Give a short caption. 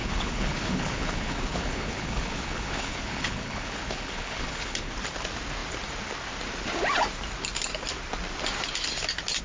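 Steady rain falling on a tent canopy.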